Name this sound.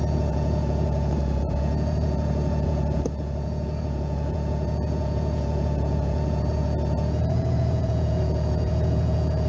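motorcycle engine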